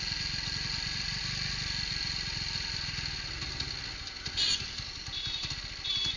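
TVS Apache RTR 200's single-cylinder four-stroke engine idling while the carburettor's fuel screw is turned in, leaning the mixture toward the point where the idle starts to falter, just short of stalling. Its level eases slightly toward the end, with two brief rattles near the end.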